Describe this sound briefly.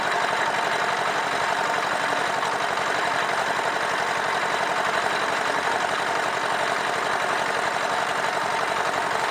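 Small horizontal single-cylinder diesel engine driving a drum concrete mixer, running steadily at an even speed.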